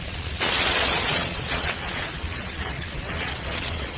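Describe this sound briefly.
Outdoor ambience with the steady high drone of insects.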